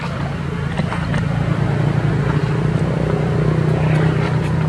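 A motor vehicle's engine running steadily, a low hum that grows louder over the first two seconds or so, with a few faint clicks over it.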